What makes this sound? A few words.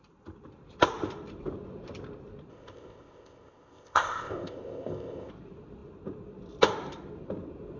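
gunshot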